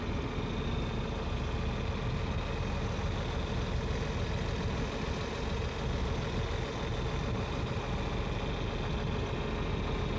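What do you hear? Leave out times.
An engine running steadily at idle, with an even, unchanging drone.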